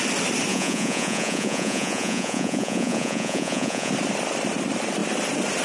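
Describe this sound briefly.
Sea surf surging and washing among breakwater rocks, a continuous rushing noise, with wind buffeting the microphone.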